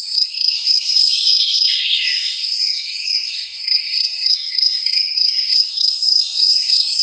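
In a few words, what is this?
cricket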